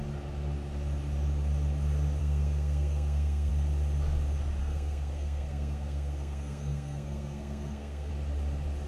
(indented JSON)
{
  "title": "Maribor, Pohorje ropeway - ground station",
  "date": "2012-05-28 12:20:00",
  "description": "sound of the Pohorje ropeway ground station, the whole structure is resonating. most arriving cabins are empty, the departing ones are crowded by downhill bikers.\n(SD702, DPA4060)",
  "latitude": "46.53",
  "longitude": "15.60",
  "altitude": "329",
  "timezone": "Europe/Ljubljana"
}